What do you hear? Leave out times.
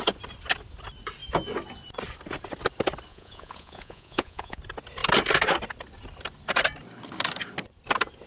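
Irregular clicks, knocks and rattles of plastic and metal parts being handled on a SawStop Jobsite Saw PRO table saw: a part lifted out of its moulded plastic storage compartment, and the front adjustment handwheel being worked.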